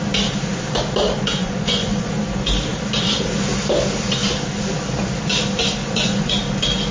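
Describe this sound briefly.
Chopped banana stem pith bubbling and sizzling in a wok as its water boils off.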